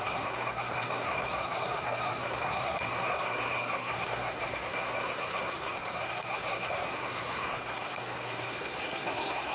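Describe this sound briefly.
Aquarium filtration running: water steadily splashing and trickling, over the low, even hum of a pump.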